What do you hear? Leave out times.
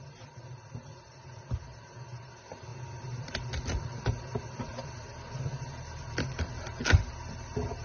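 Kitchen faucet running a thin stream of water into a sink.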